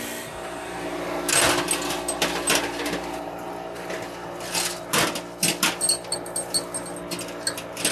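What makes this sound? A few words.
bench grinder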